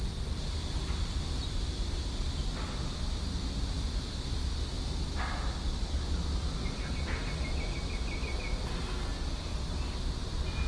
Fugang, Taoyuan County - train runs through
Cicada and bird sound, train runs through, Traffic sound